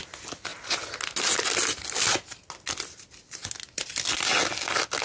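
A Topps sticker packet being torn open by hand, its wrapper crinkling and rustling in irregular bursts, loudest about one and a half seconds in and again toward the end.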